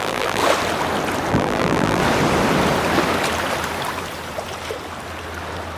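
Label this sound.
ocean waves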